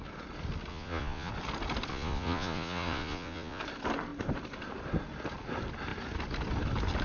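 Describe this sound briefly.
Trek Rail electric mountain bike descending a rough dirt trail: tyres rolling over dirt and rocks, with frequent knocks and clatter from the bike over bumps, under wind rushing on the action-camera microphone.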